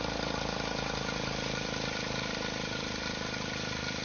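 3D-printed pulse motor running on a 2.9-volt supply, its rotor spinning under the iron-core drive coil: a steady mechanical hum with a fast, even ripple.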